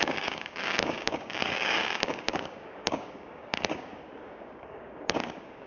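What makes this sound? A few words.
firework cake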